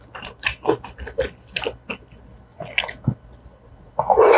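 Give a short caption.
Close-miked chewing and wet mouth sounds of eating tteokbokki: chewy rice cakes and vegetables in sauce.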